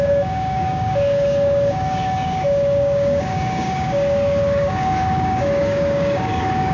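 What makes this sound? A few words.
crossing alarm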